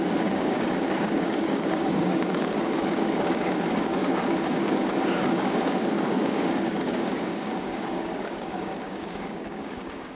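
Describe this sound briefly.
Boeing 767 in its landing rollout, heard from the passenger cabin.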